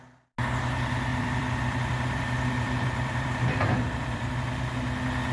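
Western Star hi-rail grapple truck's diesel engine idling steadily. The sound drops out briefly at the start and cuts back in abruptly about half a second in.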